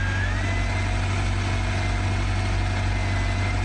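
Fishing boat's engine running steadily, a loud, even low drone, with a thin high whine on top that dips slightly in pitch just after the start and then holds.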